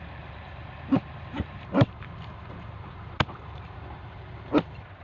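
Axe and pickaxe blows striking soil and roots at the base of a sembal (silk-cotton) tree as earth is dug away from around the trunk: about six sharp, irregularly spaced strikes. A steady low engine hum runs underneath.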